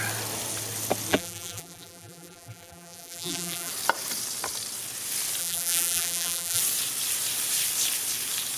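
Mushrooms sizzling in butter and olive oil in a skillet, with a few sharp clinks of the pan as it is handled. The sizzle drops away for a moment about two seconds in, then comes back.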